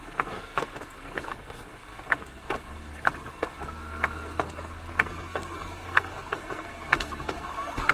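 Rain on a moving car's windscreen, heard from inside the car: scattered sharp ticks over steady road noise, with a low hum from about two and a half to six and a half seconds in. A faint tone rises and falls twice.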